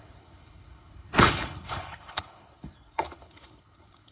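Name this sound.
shotgun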